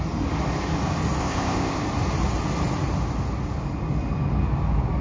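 Interior running noise of an MTR M-Train electric multiple unit: a steady rumble of wheels on rail and traction equipment heard inside the passenger car. The high hiss eases off about three and a half seconds in.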